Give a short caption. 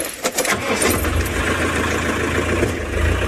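Open safari vehicle's engine running as it drives along a rough dirt track.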